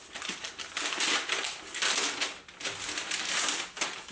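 Wrapping paper being torn off and crinkled by hand as a gift-wrapped hardback book is unwrapped, in several rustling bursts.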